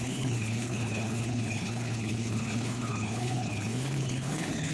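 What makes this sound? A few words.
engine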